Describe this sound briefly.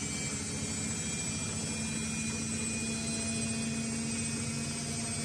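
Whirlpool AWE7516 top-loading washing machine spinning up for its final spin at 1000 rpm in service test mode.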